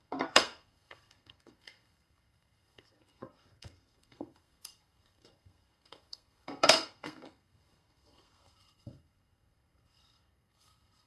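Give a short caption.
Plywood panels, a wooden corner jig and spring clamps being handled on a wooden workbench: scattered wooden knocks and small clicks as pieces are picked up and set down.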